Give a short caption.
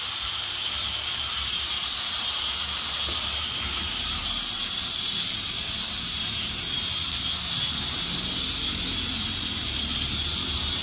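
Electric angle grinder fitted with a diamond polishing pad, wet-polishing the bullnose edge of a granite slab.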